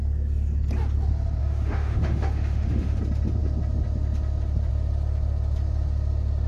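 Car-hauler truck's diesel engine idling with a steady low hum. About half a second in, a steady higher whine joins it as the trailer's hydraulic deck is worked, with a few clanks and creaks over the next couple of seconds.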